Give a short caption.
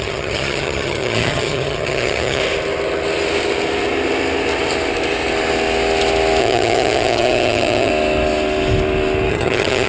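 Paramotor engine running at idle, its pitch wavering slightly.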